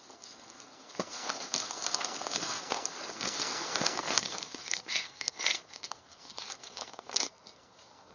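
Dry black raspberry canes rustling and crackling as a cane is cut at its base and dragged out through the tangle of stems, with a run of sharp cracks in the second half and the loudest one near the end.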